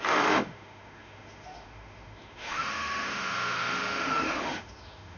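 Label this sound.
power drill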